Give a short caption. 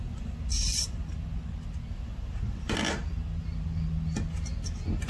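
Mostly quiet handling of a disc-bound planner page and a roll of washi tape: a few short, sharp snaps and rustles.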